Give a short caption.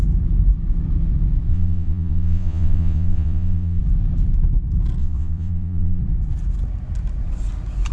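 Car cabin noise while driving: a steady low rumble from the road and engine, with stretches of hiss from the tyres, some of them loud.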